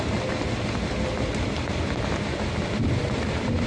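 Heavy rain falling steadily: a dense hiss with scattered close drop taps. A couple of soft low thumps come about three seconds in.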